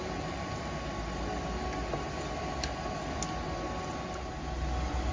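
Pot of braised pork and eggs simmering on an electric cooktop: a steady low hum with a faint steady whine and a few faint light clicks.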